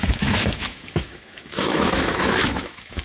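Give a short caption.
A cardboard box and its packing being opened and handled by hand: irregular rustling, tearing and scraping, with a few sharp knocks.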